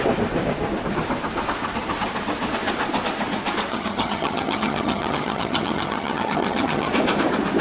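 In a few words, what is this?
steam locomotive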